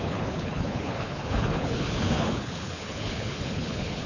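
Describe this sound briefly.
Ocean surf breaking on the beach, with wind buffeting the microphone.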